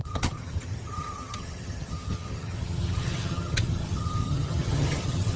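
A vehicle's reversing alarm beeping about once a second, a single high tone, over a steady low engine rumble and hiss.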